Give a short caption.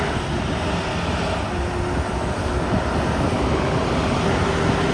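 Heavy truck's diesel engine running steadily and growing louder.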